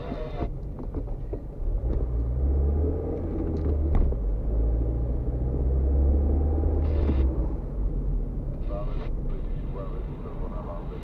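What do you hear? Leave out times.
Car driving through town heard from inside the cabin.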